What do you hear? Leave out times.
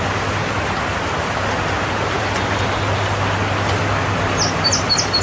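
Steady rushing of a creek.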